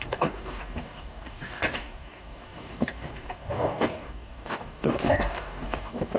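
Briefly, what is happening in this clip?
Knocks and clunks from a Land Rover Defender beam axle with its wheels and tyres being shoved and rolled about on concrete.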